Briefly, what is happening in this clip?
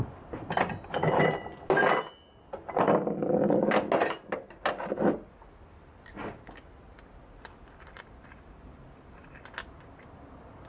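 Hard plastic tool case with steel latches being handled on a wooden workbench: clusters of clicks and thumps as it is moved and its latches worked.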